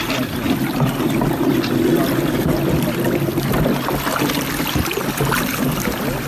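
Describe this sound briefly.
Shallow river water rippling and splashing against the side of a moving canoe. Several small sharp knocks are scattered through it.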